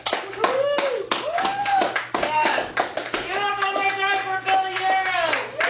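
Audience applauding after a poetry reading, with several voices whooping and calling out over the clapping, one of them holding a long call in the second half.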